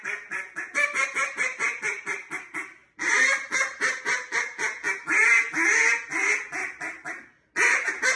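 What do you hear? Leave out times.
Duck call blown by mouth in a meat-calling routine: long runs of rapid quacks with brief pauses between them.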